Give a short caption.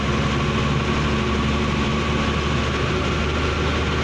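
A truck's diesel engine running at low speed, heard from inside the cab.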